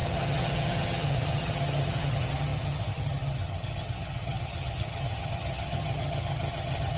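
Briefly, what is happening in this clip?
Air-cooled VW flat-four engine with twin carburettors, running through a Vintage Speed custom Sebring exhaust on a test stand. It idles and is revved by hand: the revs are raised and settle back a few times.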